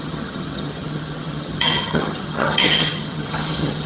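A metal fork clinking twice against a plate, two short ringing clinks about a second apart.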